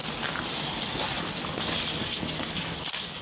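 Footsteps crunching and scuffing on icy, slushy snow over paving stones, a run of small irregular steps.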